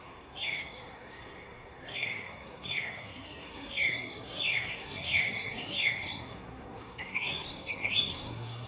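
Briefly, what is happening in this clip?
A thrush singing: a long run of short, clear phrases, many of them repeated several times in quick succession. Underneath is a steady hum of background noise.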